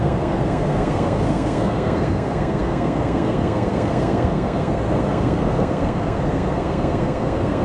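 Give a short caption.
A vehicle heard from inside its cabin while it moves over a snow-covered road: a steady low rumble of engine and tyres under a loud rushing noise.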